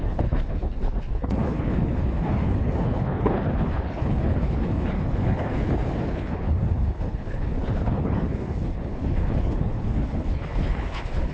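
Wind buffeting the microphone over the rush of water along a sailing yacht's hull as it moves fast through choppy water. The sound is a loud, steady noise.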